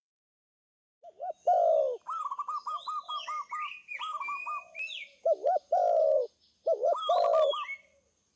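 Birds calling: low, falling cooing notes mixed with quick runs of chirps and higher twitters, starting about a second in, with short pauses between phrases.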